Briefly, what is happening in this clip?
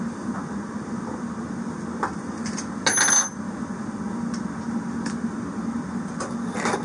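Small metal parts and tools being handled during hand assembly: scattered clicks and knocks.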